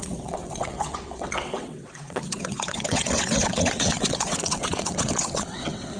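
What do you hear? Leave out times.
Close-up tableware sounds: gravy spooned and dripping onto a pork shoulder, and a metal fork clinking and scraping on a ceramic plate.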